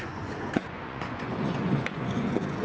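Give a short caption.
Skateboard wheels rolling with a steady rumble on a concrete sidewalk, with several sharp clacks of the board hitting the pavement.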